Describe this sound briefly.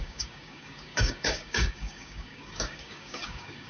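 Tarot cards being shuffled and handled.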